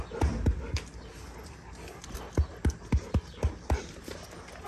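Hand patting a Rottweiler's body: a quick series of dull thumps, about four a second, in two runs, one at the start and another about two and a half seconds in.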